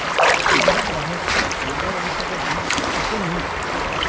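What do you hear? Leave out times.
Steady rush of flowing floodwater and wind, with water splashing as a fine-mesh fishing net is hauled through the shallow stream.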